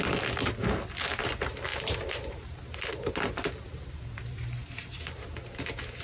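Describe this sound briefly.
Hands squeezing and crumbling a pile of Friction Labs gym chalk chunks and powder: quiet, irregular crunching and crackling as the lumps break apart under the fingers.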